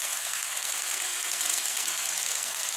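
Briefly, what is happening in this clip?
KATO N-gauge electric model trains running on the layout's track: a steady high-pitched whirring hiss from the motors and wheels, with a dense rattle of fine clicks.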